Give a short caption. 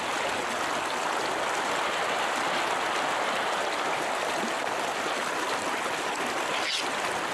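Steady rushing of flowing river water, with a few brief sharp ticks or splashes.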